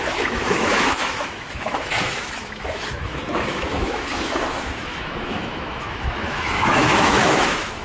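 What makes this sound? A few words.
waves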